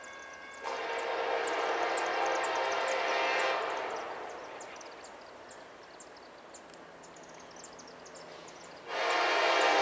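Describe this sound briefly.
Horn of a Norfolk Southern SD70ACe diesel locomotive sounding four blasts as the train approaches, each louder than the one before, in the pattern of a grade-crossing signal. The rumble of the oncoming train builds after the last blast.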